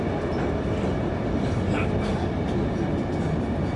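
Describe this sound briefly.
Interior running noise of a New Taipei Metro Circular Line train on its elevated track.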